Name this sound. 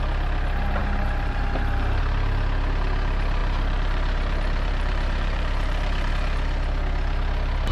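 tractor engine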